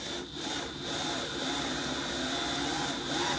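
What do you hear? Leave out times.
Cordless drill turning the spindle of an Orange Bat windshield-removal winder, reeling in the cutting line to cut through the windshield's urethane.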